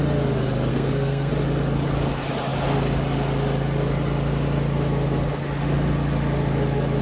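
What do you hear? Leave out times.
25-horsepower Briggs & Stratton Extended Life Pro EFI engine of a Snapper 300Z zero-turn mower running steadily, throttled up, with the cutting blades engaged while the mower drives.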